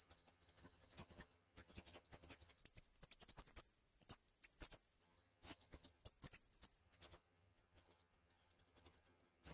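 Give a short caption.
Wooden bird call with a plated steel eye bolt being twisted against the wood, giving high squeaky bird-like chirps in quick runs.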